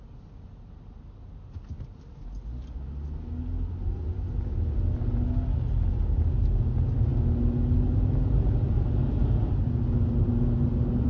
inside Mazda CX-9
Audio track of a Mazda CX-9 driving on the highway recorded from the interior with various turns and bridges.
bridge, automobile, car, drive, mazda, inside, interior, driving